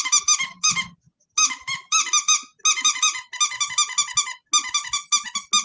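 A rapid series of short, high squeaky chirps, each dipping slightly in pitch, coming in quick runs of several a second with brief gaps between the runs.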